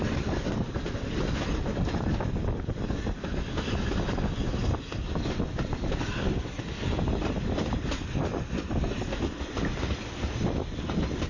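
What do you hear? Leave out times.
Steam train double-headed by an LB&SCR Terrier 0-6-0T and an LSWR M7 0-4-4T tank engine, heard from an open carriage window: the carriage wheels clatter continuously over the track while the locomotives work hard up the climb ahead. Wind rushes on the microphone.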